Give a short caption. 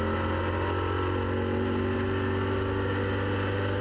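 Race car engine running hard through a race.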